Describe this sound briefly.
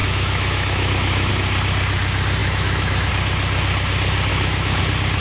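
A Piper Tomahawk's four-cylinder Lycoming engine and propeller running steadily at low taxi power as the light plane taxies close past. The loud drone holds one even pitch throughout.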